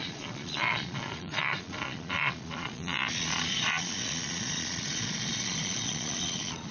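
A person making short, rhythmic mock-labour grunts, about six in the first four seconds. A steady high-pitched whine follows and cuts off suddenly near the end.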